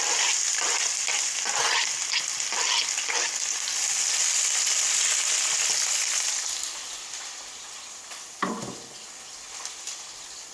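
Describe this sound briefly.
Diced red onion and green pepper hitting hot oil in a stainless steel sauté pan.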